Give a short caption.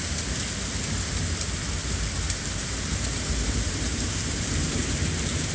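Heavy thunderstorm: steady heavy rain.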